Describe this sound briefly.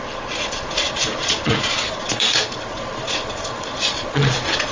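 Plastic drinking straws and metal paper clips being handled as paper clips are pushed into the straw ends: scattered light clicks, taps and rustles.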